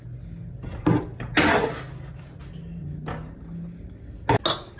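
Kitchen utensil knocks and clatter as cooked rice is spooned into a metal springform pan: two knocks about a second in, the second with a short rustle of falling rice, then a quick run of sharp taps near the end, over a faint steady hum.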